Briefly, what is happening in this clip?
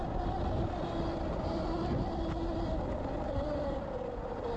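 A 72-volt Sur-Ron electric dirt bike's motor whining.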